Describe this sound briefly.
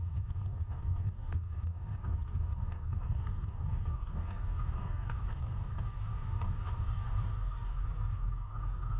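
The 135 hp engine and propeller of a Cessna 140 floatplane running hard on the water, with wind rumbling on the microphone.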